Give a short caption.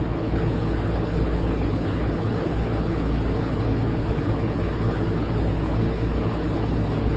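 A steady mechanical hum over a constant hiss, unchanging in level and pitch.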